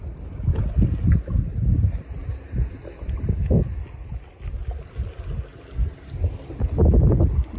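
Wind buffeting a phone microphone: an uneven low rumble that swells in gusts about half a second in, again near the middle and strongest near the end.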